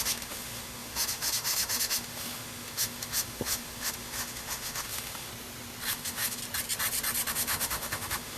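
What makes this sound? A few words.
pen on paper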